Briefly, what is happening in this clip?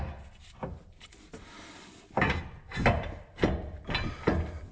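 Steel bracket and bolt clinking and knocking against a pickup truck's steel frame rail as they are fitted by hand, in irregular light taps.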